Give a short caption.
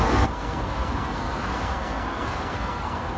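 Wind and road noise in an open-top convertible driving at speed, with a heavy low rumble of wind buffeting the microphone.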